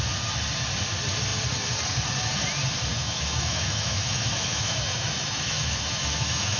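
UH-60 Black Hawk helicopter's turbine running steadily on the ground: a constant high whine over a low rumble.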